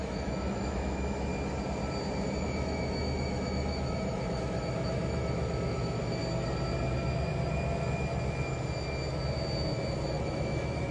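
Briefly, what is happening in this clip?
Pacific National 81 class diesel-electric freight locomotive running slowly past at close range: a steady engine drone with a whine.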